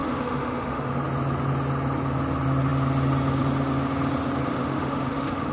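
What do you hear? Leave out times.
Crane engine running steadily, heard inside the cab, an even low hum.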